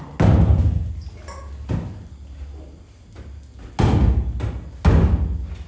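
Heavy bangs from a hand-held black round-headed striker hitting the wall and floor: three loud blows and one lighter knock, each a sudden thud that dies away quickly.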